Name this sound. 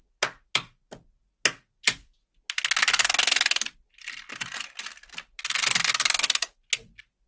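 magnet balls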